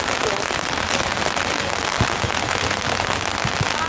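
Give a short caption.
Steady crackling noise on a camcorder microphone at an outdoor football pitch, with faint distant voices of players and spectators.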